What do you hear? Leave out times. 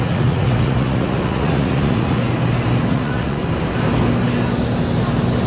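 Single-engine light propeller aircraft heard from inside the cabin in flight: a loud, steady engine-and-propeller drone with a low hum over constant rushing noise.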